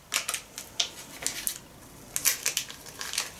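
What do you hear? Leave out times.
Plastic wrapper of date paste crinkling and crackling by hand as the paste is squeezed and peeled out of it, in a quick irregular series of crackles.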